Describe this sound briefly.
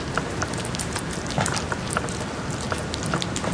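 Kittens lapping and chewing soft wet weaning food from plates: an irregular run of small wet clicks and smacks.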